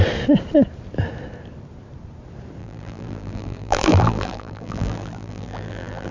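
A sucker fish released over the side of a boat, splashing into the lake about four seconds in. Before that, a knock and a couple of short squeaky sounds in the first second as the fish is handled.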